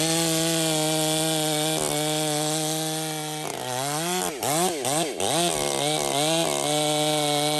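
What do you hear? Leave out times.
Two-stroke chainsaw cutting into a dead cottonwood trunk for a felling cut.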